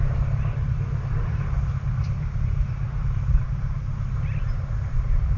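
Wind buffeting the camera's microphone: a low, unsteady rumble that rises and falls, with a faint hiss of open-air ambience above it.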